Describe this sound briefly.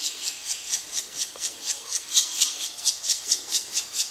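Black woodpecker nestlings begging in the nest hole as the adult feeds them.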